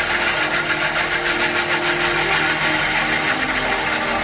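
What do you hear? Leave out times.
Stationary engine of a rail-mounted laterite stone cutting machine running steadily, belt-driving the cutting blades, with the grinding hiss of the blades working the laterite rock.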